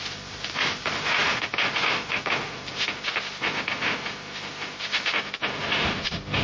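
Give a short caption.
Footsteps on a gravel and dirt path.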